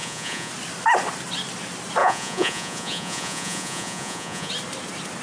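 Dog barking while playing at a garden hose's stream: two sharp barks about a second apart, then a softer third.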